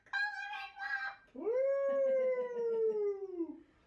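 A child's high wordless calls, ending in one long howl-like call that slowly falls in pitch.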